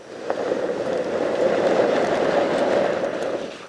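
A person blowing one long steady breath into a metal bucket of glowing embers to feed them oxygen; the rush of air swells and fades over about three and a half seconds as the embers flare.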